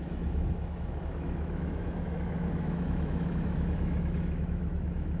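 Heavy engine idling steadily: a low, even drone with a fast, regular throb.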